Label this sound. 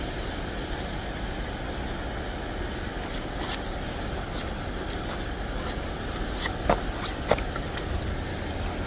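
background rumble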